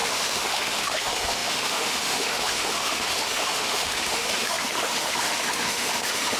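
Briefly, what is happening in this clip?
Small, shallow woodland stream trickling and splashing steadily over a low step in its bed.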